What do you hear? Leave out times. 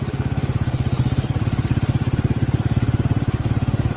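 A vehicle engine running steadily on the move, with a continuous low hum and road noise.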